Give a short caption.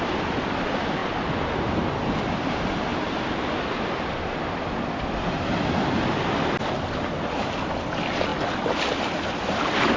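Sea waves washing onto a beach, with wind buffeting the microphone.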